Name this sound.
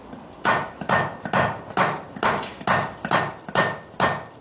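mallet and chisel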